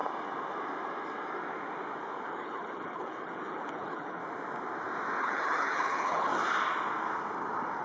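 Jet engine noise from a twin rear-engined regional jet on landing approach: a steady rushing noise that grows louder about five and a half seconds in, then eases a little.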